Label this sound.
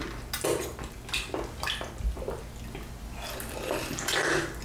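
eating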